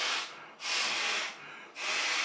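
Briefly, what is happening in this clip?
A Trekology Aluft 2.0 TPU camping pillow being blown up by mouth through its push-button valve.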